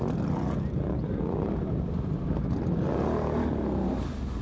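Can-Am ATV's V-twin engine revving hard, its pitch rising and falling over and over, as the machine is held up on its rear wheels with the tyres churning through muddy water.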